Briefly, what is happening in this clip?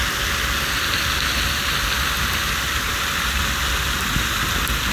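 Steady rain falling on a pond's surface, an even hiss, with a low rumble underneath.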